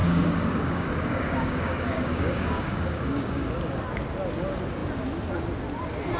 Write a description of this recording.
Panorama sonoro: trechos de vendedores informais pregoando diferentes produtos no Calçadão de Londrina. Um, em especial, estralava um cinto para chamar atenção dos pedestres. Sound panorama: excerpts from informal vendors preaching different products on the Londrina boardwalk. One, in particular, would buckle up a belt to draw the attention of pedestrians.